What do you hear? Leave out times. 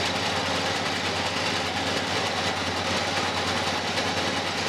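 Small petrol engine of a power weeder running with its reaper attachment.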